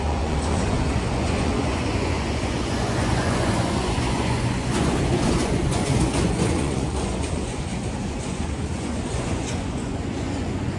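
City street traffic with a box truck passing close by, its low engine rumble swelling through the middle, and a run of sharp clicks and rattles about five seconds in.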